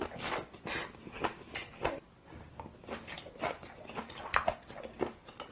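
A man chewing a big mouthful of raw-beef bibimbap close to the microphone: a quick, irregular run of short chewing sounds, two or three a second.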